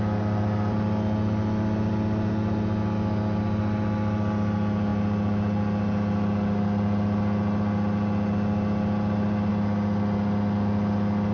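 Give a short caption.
Engine of a Caprice 21 ultralight aircraft running steadily in flight, heard from the cockpit.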